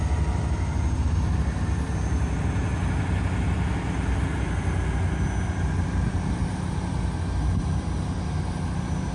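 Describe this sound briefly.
Diesel engine of a heavy-haul semi tractor running at a low, steady rumble as it slowly pulls a steel bridge beam on a multi-axle trailer.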